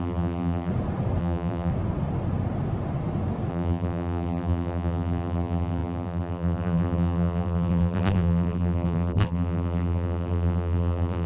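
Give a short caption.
Steady low roar of a Boeing 777-200's cabin at cruise altitude: engine and airflow noise.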